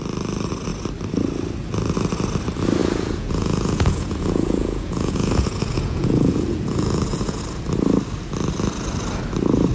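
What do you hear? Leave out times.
Tabby cat purring close up while being stroked.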